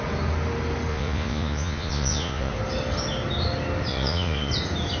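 Steady low rumble of outdoor ambient noise, with small birds chirping in a quick run of short high notes from about one and a half seconds in until near the end.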